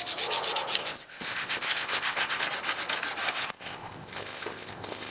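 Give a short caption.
Sandpaper rubbed by hand along a wooden knife handle in quick back-and-forth strokes.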